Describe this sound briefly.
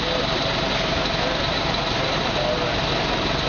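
Steady din of a busy city street at night: traffic and idling vehicle engines, including a city bus, blended into one continuous roar.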